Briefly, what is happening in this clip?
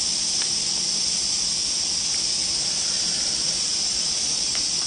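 Steady hiss of steam from a flameless cooker's heating pack reacting with water beneath the pot of ramen.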